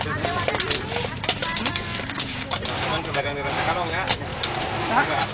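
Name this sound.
motorcycle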